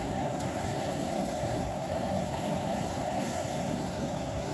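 Steady roar of a camping gas burner under an iron griddle, with thick onion slices sizzling on the hot plate.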